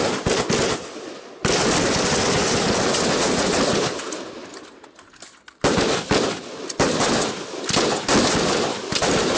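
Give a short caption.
Rapid gunfire from M4-type carbines, many shots in quick, overlapping strings.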